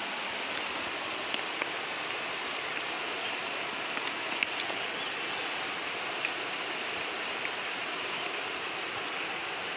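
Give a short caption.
River water rushing steadily, with a few light clicks over it now and then.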